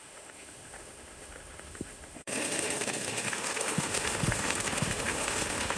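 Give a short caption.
Braised chicken necks simmering in their sauce, a faint bubbling crackle.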